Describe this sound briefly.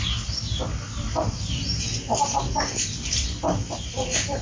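Mostly quiet.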